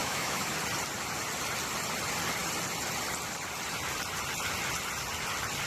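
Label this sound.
rain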